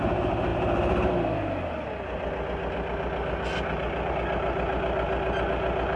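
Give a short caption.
John Deere 310G backhoe's diesel engine running.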